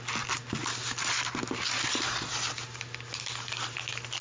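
Packaging crinkling and rustling in short, irregular rustles as items are handled, densest around one and a half seconds in.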